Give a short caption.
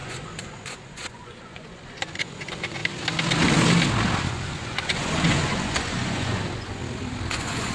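Stick (arc) welding crackling as weld is laid onto a worn splined shaft on a motorcycle engine case, building the shaft up so new splines can be cut. An engine-like rumble swells and fades a few times underneath.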